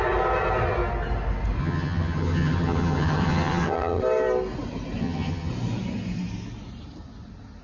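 Two Norfolk Southern diesel locomotives pass close by. A long horn blast fades out about half a second in, the engine and wheel rumble builds as they approach, and a short, loud horn blast sounds about three and a half seconds in as the lead unit goes by. The rumble then fades away as they recede.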